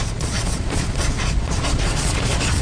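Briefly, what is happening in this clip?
Chalk writing on a blackboard: a quick run of taps and scratches as words are written out.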